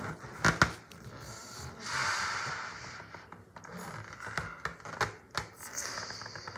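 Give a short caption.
Irregular scraping, scratching and clicking handling noises, with short hissy rubs in between.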